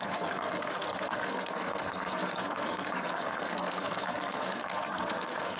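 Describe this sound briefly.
Pot of eggplant and tomato bubbling hard on the stove: a steady crackle of many small pops, over a faint steady hum.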